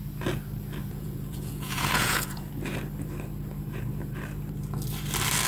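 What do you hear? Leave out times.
Crispy bites and chewing of humidifier freezer frost.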